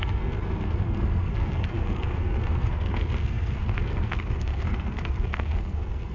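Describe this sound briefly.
Heavy wind rumble on the microphone of a camera moving along a gravel path, with a fine crackle of gravel crunching underneath.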